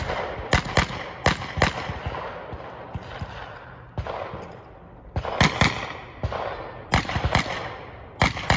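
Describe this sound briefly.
Pistol-caliber carbine, a JP-5 in 9mm, firing rapid strings of shots with short pauses between them.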